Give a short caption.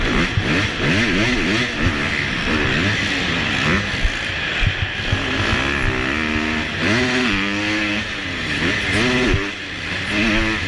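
Supercross motorcycle engine heard from a camera mounted on the bike, revving hard and dropping back over and over as it accelerates, shifts and rolls off around the track.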